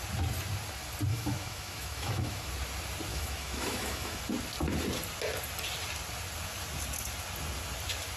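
Grated beetroot sizzling in a kadai while a slotted steel spatula stirs it, giving a few dull knocks early on and a cluster of sharper scrapes and clicks against the pan midway.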